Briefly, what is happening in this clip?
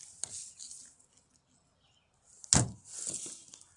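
Handling of a sand-filled plush lizard toy: rustling and a few soft knocks and thumps.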